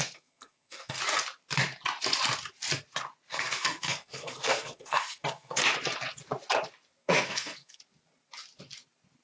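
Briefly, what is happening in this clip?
Foil trading-card packs being handled and laid out on a glass counter.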